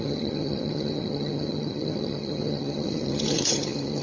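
Soft handling noise of packaged nail decal sheets being moved and set down, over a steady low background hum, with one short sharp tick a little past three and a half seconds in.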